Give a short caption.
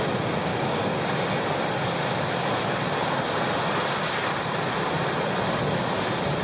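Pacific Ocean surf breaking and washing in foam over shoreline rocks: a loud, steady rushing roar.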